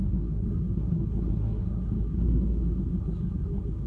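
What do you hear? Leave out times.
Hyundai Genesis Coupe idling through its modified exhaust, a steady low rumble.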